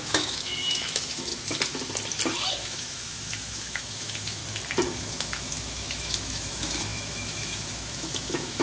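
Chicken pakodi deep-frying in hot oil in a wok, a steady sizzle, while a slotted steel spoon scrapes and clinks against the wok as the fried pieces are lifted out. There are a few sharper clinks near the end.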